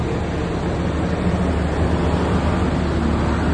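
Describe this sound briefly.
Steady low rumble of a large bus's diesel engine idling at the kerb, mixed with street traffic noise. It swells slightly as the bus is passed.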